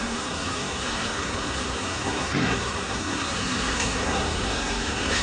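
2007 Lincoln Town Car's 4.6-litre V8 idling steadily, its power steering system freshly refilled and bled and sounding pretty good. A single sharp knock comes about two seconds in, with two fainter clicks later.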